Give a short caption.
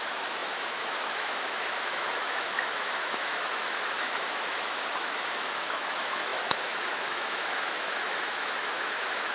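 Small creek water running steadily over rocks in a shallow riffle, a continuous babble.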